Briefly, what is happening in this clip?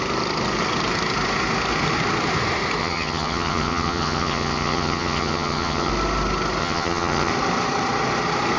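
A rental go-kart's 270cc Honda four-stroke engine running hard at race speed, heard onboard, its pitch rising and falling as the throttle is worked through the corners.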